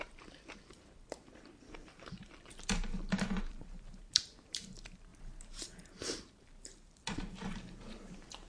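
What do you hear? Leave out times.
People chewing and biting food close to a microphone: wet mouth clicks and some crunching.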